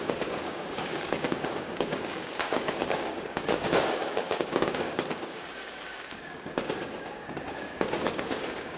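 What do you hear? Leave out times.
Fireworks going off: a rapid, dense string of bangs and crackling.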